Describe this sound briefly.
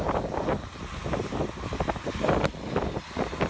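Road traffic on a two-lane highway: car and truck engines run steadily as they approach.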